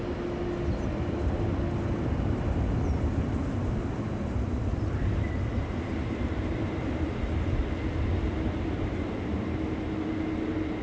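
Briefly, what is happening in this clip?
Boeing 747-400's jet engines running at low power as the airliner taxis and turns on the runway.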